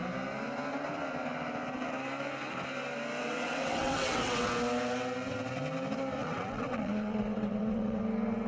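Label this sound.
car engine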